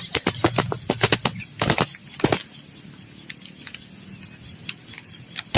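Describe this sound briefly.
Doves' wings flapping in short, loud bursts a dozen or so times.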